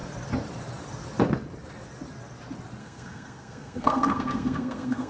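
Bowling ball rolling down a wooden lane and crashing into the pins about three and a half seconds in, a loud clatter of tumbling pins lasting over a second. A single sharp knock about a second in.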